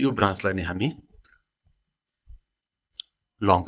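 A man's voice speaking for about a second, then a pause of roughly two and a half seconds with a faint soft knock and a brief click, then his voice again near the end.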